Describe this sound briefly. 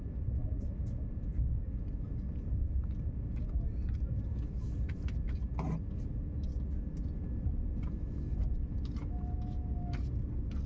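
Steady low rumble inside a passenger train coach as the train pulls slowly out of a station, with scattered sharp clicks and knocks from the running gear and coach.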